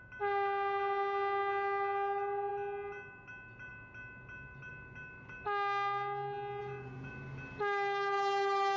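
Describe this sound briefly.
Stadler FLIRT diesel multiple unit sounding its horn as it approaches and passes: a long blast, a short one.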